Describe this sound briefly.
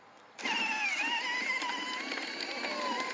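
Battery-powered ride-on toy quad's electric motor and gearbox whining as it drives over asphalt, with a wavering pitch and small clicks from the plastic wheels.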